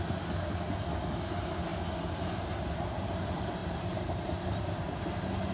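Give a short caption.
Loaded coal hopper cars of a long freight train rolling steadily past, a loud, continuous rumble of wheels on rail. High-pitched wheel squeal comes and goes over it.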